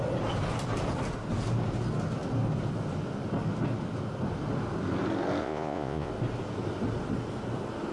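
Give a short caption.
Tram running, heard from inside the car: a steady rumble of wheels on rails and motor hum.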